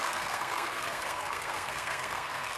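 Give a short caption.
Small electric motor and gears of a battery-powered remote-control toy metro train whirring as it runs on plastic track. A steady, fine rattling clatter from the wheels and gearing runs throughout.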